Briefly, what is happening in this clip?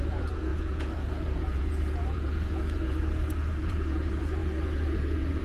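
A moored passenger cruise boat's engine idling with a steady low rumble, with people talking.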